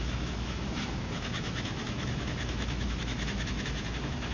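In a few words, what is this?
crayon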